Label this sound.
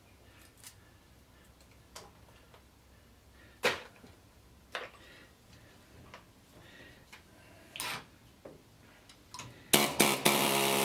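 air chisel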